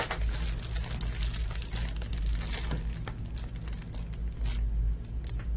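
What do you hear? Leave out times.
Plastic wrapping on packs of trading-card top loaders rustling faintly as they are handled.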